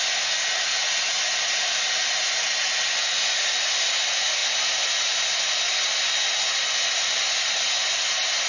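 A steady, unchanging rushing hiss, as from an appliance blowing air, with a faint high steady whine in it.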